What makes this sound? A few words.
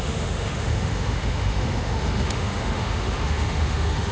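engine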